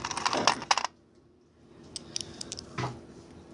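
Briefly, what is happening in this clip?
Coins clinking and rattling as a small coin-filled case is handled, in two quick clusters of clicks.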